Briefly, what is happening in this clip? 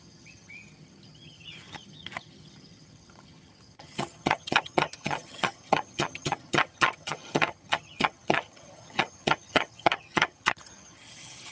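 Stone pestle pounding in a wooden mortar.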